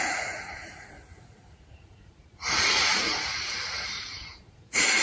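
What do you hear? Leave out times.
Bhastrika (bellows breath) pranayama: a series of loud, forceful breaths. It starts with a few slow, uneven breaths.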